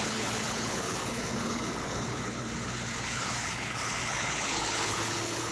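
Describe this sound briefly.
A convoy of heavy diesel trucks, Kenworth cab-over prime movers and a Volvo, driving past one after another with engines pulling and tyres rolling on the road.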